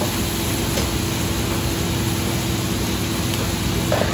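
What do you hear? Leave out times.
Chicken thighs sizzling steadily in oil in lidded steel frying pans.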